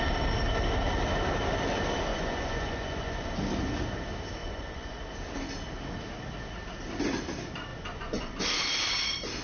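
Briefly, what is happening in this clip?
Class 66 diesel-electric freight locomotive passing close by.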